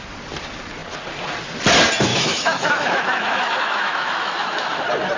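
A sudden loud crash of something smashing and breaking, about one and a half seconds in, followed by a dense, steady wash of noise.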